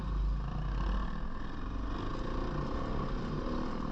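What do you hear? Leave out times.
Single-cylinder four-stroke dirt bike engine revving up and down again and again while riding, over a constant low rumble.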